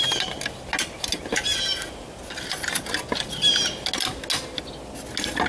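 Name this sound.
metal parts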